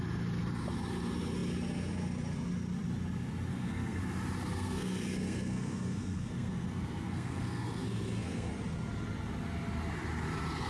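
Class 221 Super Voyager diesel-electric train pulling out of the station, its underfloor diesel engines running loudly as the cars roll past. A higher whine swells and fades twice as cars go by.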